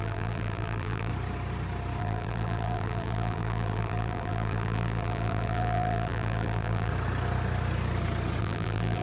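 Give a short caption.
Swaraj 855 4x4 tractor's three-cylinder diesel engine running steadily at about 1200 RPM while pulling an 11-tine cultivator, under light load, with a steady whine over the engine note.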